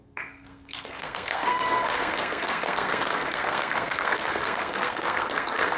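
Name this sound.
audience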